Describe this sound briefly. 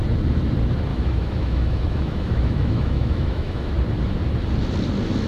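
Kleindienst Euro Combi car wash's rotating brushes scrubbing over the car, heard from inside the cabin: a loud, steady rumble and swish of wet brush strips and water against the body and glass, with a few louder hissing surges.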